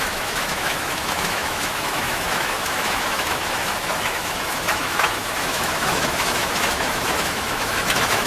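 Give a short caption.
Steady rain, a dense, even patter of countless individual drops.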